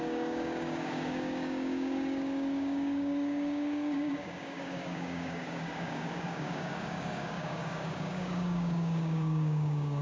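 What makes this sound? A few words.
car engine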